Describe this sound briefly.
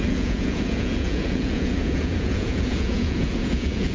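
Freight cars of a passing train rolling by at close range: a steady, loud rumble of steel wheels on the rails.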